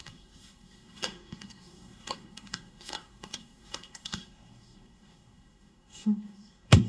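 Secret Key oracle cards being dealt one at a time off the deck onto a cloth-covered table: a run of sharp clicks of card on card for about five seconds. Near the end comes a louder thud as the deck is set down on the table.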